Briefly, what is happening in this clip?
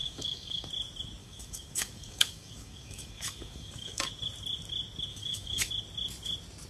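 A large knife whittling a wooden stick.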